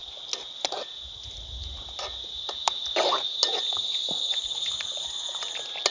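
A metal spoon stirring in a metal pot of grated green banana, clinking and scraping against the pot in scattered sharp knocks, over a steady high insect drone.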